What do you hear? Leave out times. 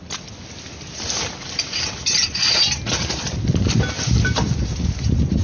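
Light metallic clicks and clinks with handling noise from hands working at the wiring connector of a Mercedes 722.6 automatic transmission from under the car.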